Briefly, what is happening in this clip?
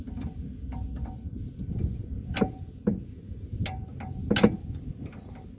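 Sharp metallic clicks from a socket wrench turning a nut on a Pride's rear axle, each with a short ring. The clicks come irregularly, about a dozen of them.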